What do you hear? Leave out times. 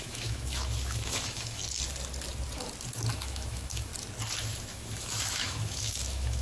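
Grated bottle gourd (lauki) being squeezed by hand to press out its water: faint, irregular wet squishing and crackling.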